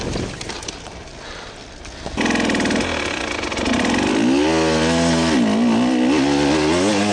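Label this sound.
dirt bike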